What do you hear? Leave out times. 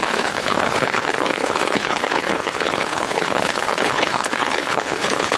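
Steady heavy rain.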